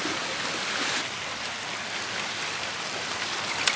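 Steady outdoor background hiss with no clear single source. Near the end come a few faint clicks and a thin chirping tone.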